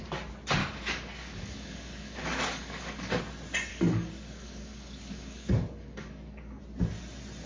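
Scattered knocks and thuds of household things being handled in a kitchen, such as a cupboard door opening and shutting, spaced a second or so apart. The sharpest knock comes about three-quarters of the way through.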